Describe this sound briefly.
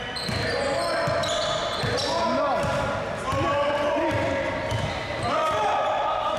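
Basketball game in play: the ball bouncing repeatedly on the gym floor amid players' indistinct voices, echoing in a large hall.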